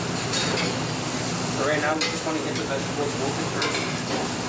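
Carrot and onion strips sizzling in a stainless steel pot on a gas burner as they are stirred, with several scrapes and clinks of the utensil against the pot. A steady low hum runs underneath.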